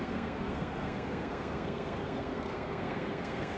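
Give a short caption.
Jet engines of taxiing airliners running at low power: a steady, even rushing noise with no change in level.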